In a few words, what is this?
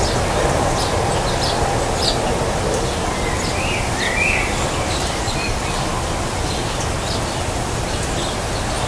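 bird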